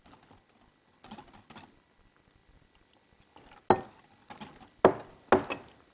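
Kitchen utensils and glassware clinking and knocking against bowls and dishes on a counter. It is a handful of separate knocks: a sharp one about four seconds in and two more strong ones about a second later.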